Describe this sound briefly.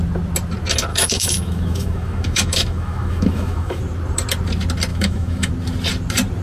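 Metal clinks and rattles of a battery hold-down bracket and its hardware being handled and set in place over a golf cart battery.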